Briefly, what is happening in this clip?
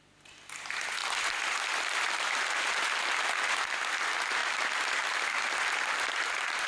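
Concert-hall audience applauding.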